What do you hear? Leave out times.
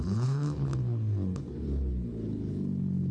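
A MK6 Ford Fiesta's four-cylinder engine idling through an aftermarket twin-tip exhaust, loud, and revved in short blips that rise and fall in pitch.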